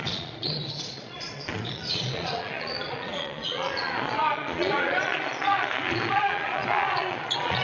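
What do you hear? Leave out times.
Live game sound of basketball on a hardwood gym court: the ball bouncing and hitting, with players' and spectators' voices echoing in the gymnasium.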